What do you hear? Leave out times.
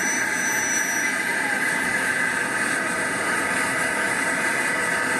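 SWB Mamba model jet turbine starting up.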